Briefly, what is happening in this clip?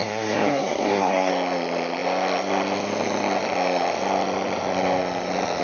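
A small engine running hard.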